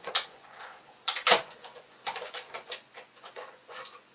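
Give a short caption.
Irregular clicks and knocks of the cutting plates and metal die of a Big Shot die-cutting machine being handled and stacked.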